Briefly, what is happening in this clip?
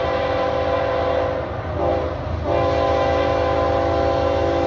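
Air horn of an approaching CSX GE ES44AC freight locomotive, a chord of several steady notes, sounded in long blasts.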